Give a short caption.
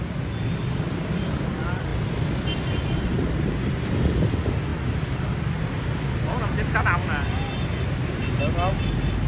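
Steady low rumble of busy city road traffic, with motorbikes and cars passing close by, and people talking at intervals over it.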